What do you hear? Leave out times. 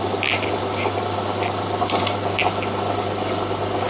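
A steady low electric hum, with short soft rustles and light clicks of silk cloth being pinched into pleats under a sewing machine's presser foot.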